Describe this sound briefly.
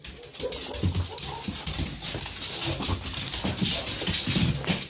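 Dogs moving about close by, with a few short whines, and a hand rubbing a dog's fur up against the microphone as it is petted.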